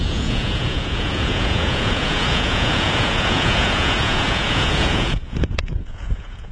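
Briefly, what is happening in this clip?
Wind rushing loudly over the microphone during a BASE jumper's free fall.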